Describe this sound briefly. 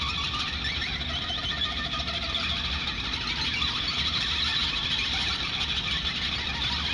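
Spooky noises.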